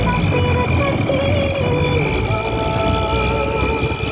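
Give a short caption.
Steady engine and road noise inside a bus driving along a rough dirt mountain road.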